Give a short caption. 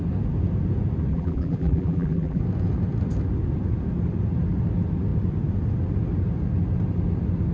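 Steady cabin roar of an Airbus A320-214 in flight: its CFM56 turbofan engines and the airflow, heard from a passenger window seat.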